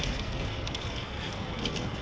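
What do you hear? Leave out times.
Steady wind rumble on the microphone of a moving bicycle, with road noise from the ride underneath.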